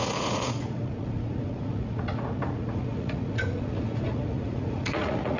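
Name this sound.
welder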